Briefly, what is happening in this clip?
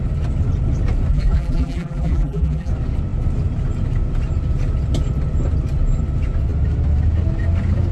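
Heavy concrete truck's diesel engine running steadily as it drives over a dirt road, heard from inside the cab as a constant low rumble.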